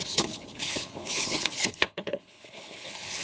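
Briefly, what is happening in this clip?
A cardboard collectible-statue box being handled and slid up off its styrofoam insert.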